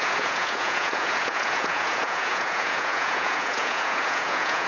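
A large audience applauding, a dense, steady clapping that holds at one level throughout.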